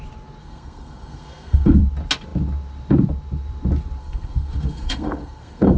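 Irregular knocks and sharp clicks, about six of them, with low rumbling between them, starting about one and a half seconds in.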